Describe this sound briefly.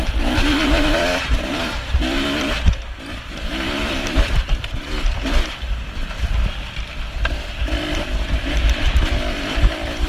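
Beta 300 RR two-stroke single-cylinder dirt bike engine ridden hard, its pitch rising and falling over and over with the throttle and gear changes. Sharp knocks and clatter from the bike come through over rough ground.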